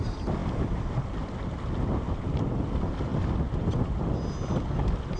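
Heavy wind buffeting the microphone over water rushing and splashing along the hull of a small sailboat under sail.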